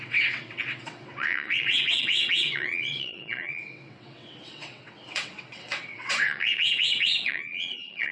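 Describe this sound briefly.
Caged songbird singing. A fast chattering run comes first.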